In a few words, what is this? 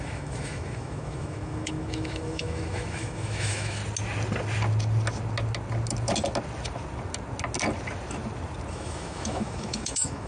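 hand tools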